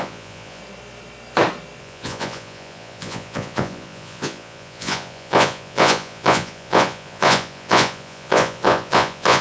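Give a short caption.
Chef's knife chopping spinach, sun-dried tomatoes and olives on a plastic cutting board.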